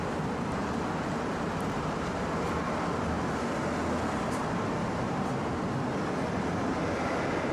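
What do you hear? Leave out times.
Steady street traffic noise, an even wash of sound with no single vehicle standing out.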